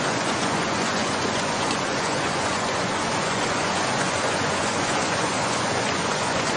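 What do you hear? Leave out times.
Steady rain falling, an even hiss of many drops that keeps the same level throughout.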